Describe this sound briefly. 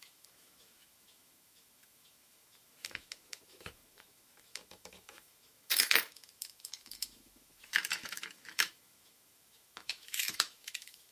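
Keys and metal keyrings clinking and jangling as they are handled and hung on the metal pegs of a small wooden key rack, in irregular bursts of clicks, with some rustling of sticker sheets.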